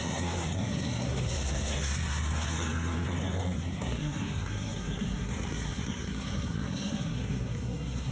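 Car engine running with a steady low rumble that slowly fades.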